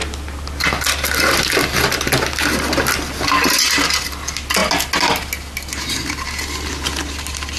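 Unpacking a plastic model kit: a thin plastic parts bag crinkling and hard styrene parts clicking against each other, in irregular bursts.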